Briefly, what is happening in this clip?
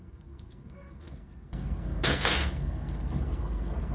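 Hand tools working on the metal housing of an old Hitachi rotary hammer drill motor as its carbon brush caps are unscrewed and the brushes are pulled out.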